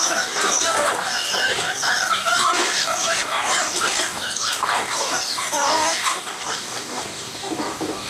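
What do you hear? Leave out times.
Backyard chickens clucking and calling.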